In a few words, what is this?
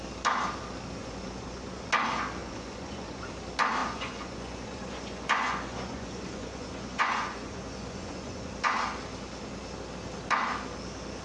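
hammer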